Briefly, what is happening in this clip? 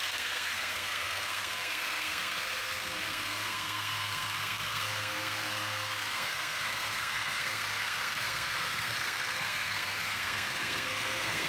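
HO-scale model freight train, a Roco SNCF BB 15000 electric locomotive pulling Lima four-axle wagons, running on the layout's track: a steady rattle of wheels on rail with a faint motor hum.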